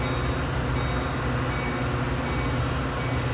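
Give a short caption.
Metra diesel locomotive running with a steady low engine hum.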